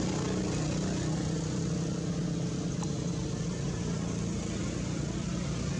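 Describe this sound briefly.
A motor vehicle engine running steadily.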